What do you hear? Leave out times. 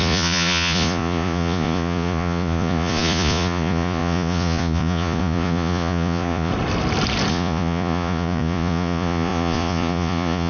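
Harbour waterside ambience.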